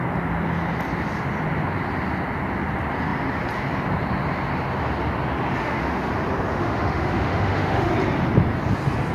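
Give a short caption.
Steady hum of outdoor road traffic.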